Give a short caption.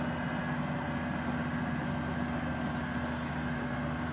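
Diesel engine of a Hamm 311D padfoot vibratory roller running steadily under light load as it works across loose soil, a continuous engine note with a few held tones.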